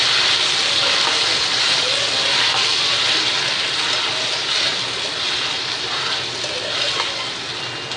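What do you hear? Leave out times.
Boiled elephant yam cubes sizzling as they fry in oil in a stainless steel kadai, the steady hiss slowly dying down as the cooking water boils off.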